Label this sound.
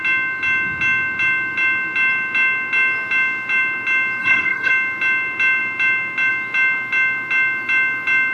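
crossing bell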